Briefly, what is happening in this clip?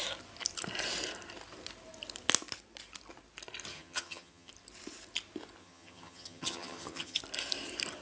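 Close-miked eating sounds: biting and chewing a hand-eaten meal of rice, sambal-smashed fried omelette and raw vegetables.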